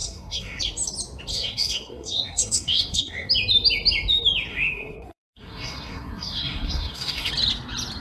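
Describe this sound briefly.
Wild birds chirping and singing.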